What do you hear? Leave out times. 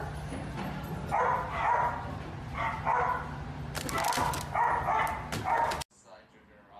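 Husky vocalizing.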